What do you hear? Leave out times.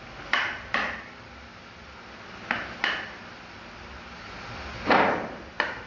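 Angle grinder fitted with a sanding disc, running against wood, its motor whine wavering up and down in pitch.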